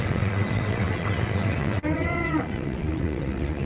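A sheep bleats once, briefly, about two seconds in, over a steady low background noise.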